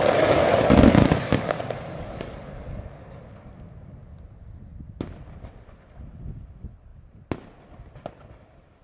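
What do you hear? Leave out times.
Fireworks finale.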